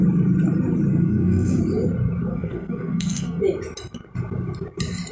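Metal fork and spoon clinking and scraping against a glass plate of food, with several sharp clinks in the second half.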